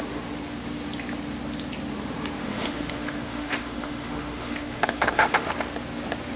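Siberian Husky puppy chewing food taken from a hand: scattered small clicks and crunches, with a quick run of louder ones about five seconds in, over a steady low hum.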